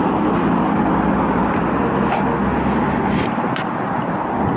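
Steady city traffic hum, with a few sharp clicks and a short rustle from handling a Polaroid 4x5 instant film holder on the back of a large-format camera as the film envelope is pulled up. The low rumble of traffic fades about two-thirds of the way through.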